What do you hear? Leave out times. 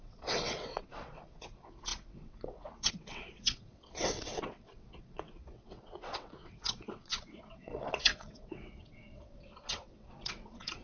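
Close-miked wet chewing and lip-smacking of tender beef shank meat from a bowl of kansi, eaten by hand. There are many short smacks throughout and a few longer, louder ones.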